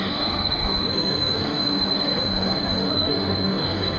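Underground train braking into a station platform: the rumble of the wheels under a steady high-pitched squeal. The squeal stops near the end as the train comes to a halt.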